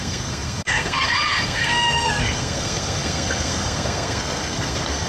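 A rooster crows once, starting a little over half a second in and lasting about a second and a half, its last note falling away. Steady rain hiss runs underneath.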